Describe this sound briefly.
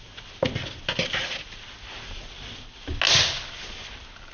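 A cloth rag rubbing and wiping a small aluminium timing pulley.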